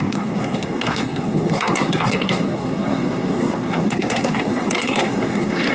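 Workshop sounds: scattered sharp clicks and knocks, a few in quick clusters, over a steady low hum, with brief voices near the start and end.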